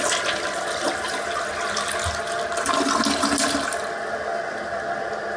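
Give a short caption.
2006 Mansfield Alto toilet with a flush-tower valve flushing.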